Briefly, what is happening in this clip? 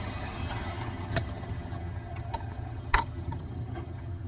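Polski Fiat 126p's air-cooled two-cylinder engine idling after a cold start, a steady low hum heard from inside the cabin.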